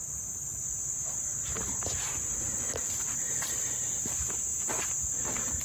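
Steady, high-pitched chorus of insects, with faint scuffs of the camera being handled and one sharp click a little past halfway.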